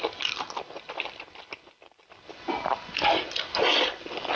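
Close-up mouth sounds of a person chewing food: soft wet clicks, a brief lull, then a run of louder smacking chews about three seconds in.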